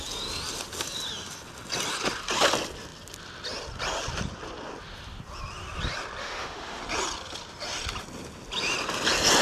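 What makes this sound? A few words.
RC truck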